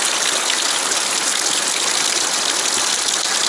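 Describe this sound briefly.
Fast river current rushing and splashing over rock ledges beside a small cascade: a steady hiss of moving water flecked with small splashes.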